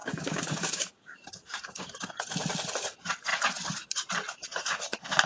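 Metal spoon beating batter in a stainless steel bowl: quick, irregular scraping and tapping of the spoon against the steel.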